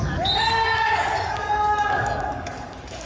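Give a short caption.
Indoor volleyball play in a large gymnasium: sharp slaps of the ball being struck and hitting the floor, with players shouting calls, all echoing in the hall.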